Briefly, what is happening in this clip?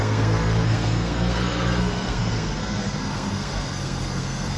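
Road traffic.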